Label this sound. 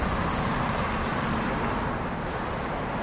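traffic noise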